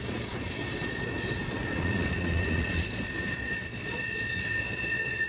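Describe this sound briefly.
Freight train of covered hopper cars rolling past, its wheels squealing in several high thin tones over a steady rumble of wheels on rail.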